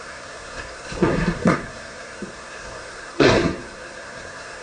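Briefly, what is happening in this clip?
Irregular hard knocks and clatters of kitchen objects.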